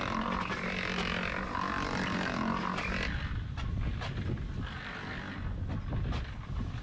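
Electric cement mixer running: a steady motor hum with the hiss of sand tumbling in the drum. About three seconds in, this gives way to a low rumble of wind on the microphone, with a few light knocks and scrapes of sand being scooped and tipped.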